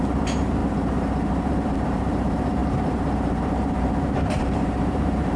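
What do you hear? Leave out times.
Diesel engine of a JR Shikoku N2000-series diesel railcar heard from inside the passenger cabin, running with a steady low hum.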